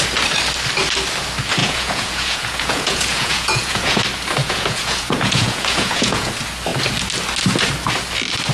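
Footsteps and shuffling of a group of people walking out across a room, a steady jumble of irregular knocks and clicks.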